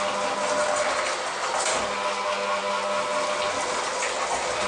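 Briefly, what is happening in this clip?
Electric hand mixer running steadily, its beaters working a thick mixture in a stainless steel bowl.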